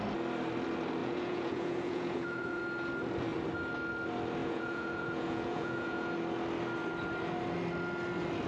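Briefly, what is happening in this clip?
Bobcat skid steer loader's diesel engine running steadily as it carries a steel squeeze chute.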